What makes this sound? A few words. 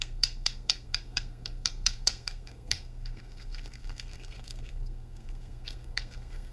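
ice tapping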